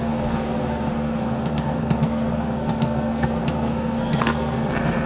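Scattered single clicks of a computer keyboard and mouse, about a dozen spread irregularly, over a steady low hum.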